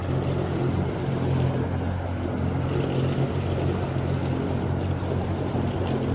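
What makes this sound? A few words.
motorboat engine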